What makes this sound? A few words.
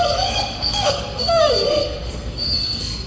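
dog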